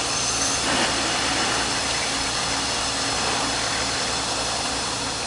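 OMAX abrasive waterjet cutting a 1-inch aluminum block below the raised water level of the tank: a steady, even hiss with a low hum underneath.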